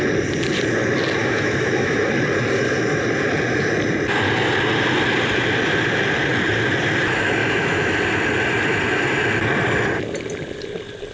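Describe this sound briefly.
Jetboil Flash canister stove being lit and burning.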